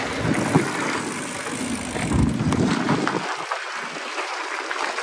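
Wind rushing over the microphone and tyre noise on a dirt trail from a moving electric mountain bike, with a few knocks as it rides over bumps. The low rumble of the wind drops away about three seconds in.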